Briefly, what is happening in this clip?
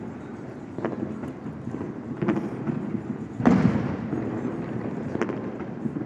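Many fireworks going off at once: a constant din of overlapping bangs and crackling.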